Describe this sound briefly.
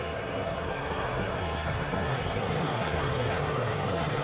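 Two SCT-class diesel-electric locomotives hauling a freight train, their engines running under power as they approach, growing steadily louder.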